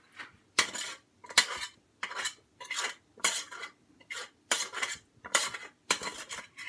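A spoon scraping and knocking against the inside of a stainless steel pot, about two strokes a second starting about half a second in, as cooked pasta is scraped out of the pot into a bowl.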